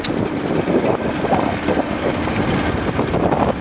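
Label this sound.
wind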